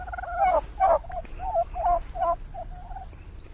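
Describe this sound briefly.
Flock of domestic turkeys gobbling, several toms giving rolling gobbles one after another and overlapping, with short lulls between runs.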